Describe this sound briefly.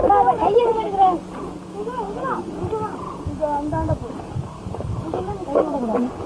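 A group of voices shouting and calling out over one another.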